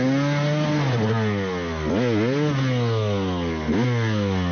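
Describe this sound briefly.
Two-stroke KTM enduro bike engine revving up and down hard and repeatedly under throttle as it is worked through mud and roots.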